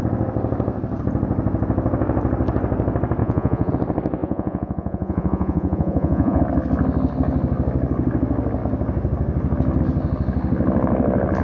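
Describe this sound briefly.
Bell UH-1 Huey helicopter: the rotor blades beat in a steady, rapid rhythm over the turbine's running sound.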